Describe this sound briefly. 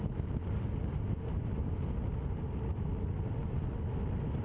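Steady low rumble of wind and ride vibration on a camera moving along a paved trail, with a faint steady hum underneath.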